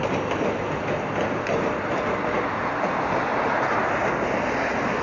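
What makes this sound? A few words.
streetcar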